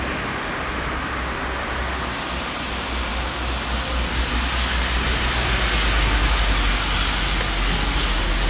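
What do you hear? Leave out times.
Road traffic passing.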